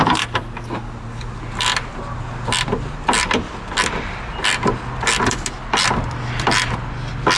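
Metal clicks and clinks of a hand wrench and vise grip working the grille's retaining nuts and studs, a string of separate sharp ticks about one to two a second. A steady low hum runs underneath.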